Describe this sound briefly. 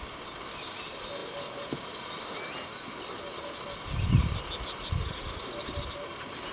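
Small birds singing outdoors: quick runs of short, high chirps, repeated several times.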